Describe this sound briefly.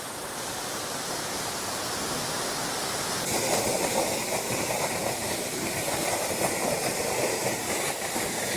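Waterfall pouring down a rock gorge.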